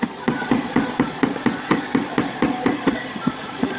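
Clay bar rubbed in quick short strokes over leftover decal glue on car paint, giving a sharp tick on each stroke, about four or five a second, growing fainter and less regular near the end.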